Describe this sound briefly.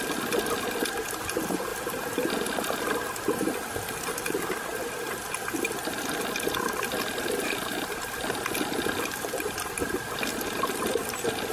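Underwater sound picked up by a camera held below the surface while snorkelling: a steady, muffled rushing with faint scattered clicks and crackles.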